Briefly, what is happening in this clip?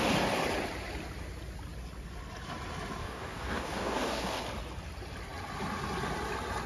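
Surf washing on a rocky shore.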